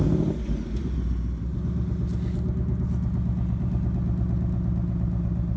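Ford Mustang GT's 5.0-litre V8 firing up with a loud flare just after the start, then settling into a steady idle.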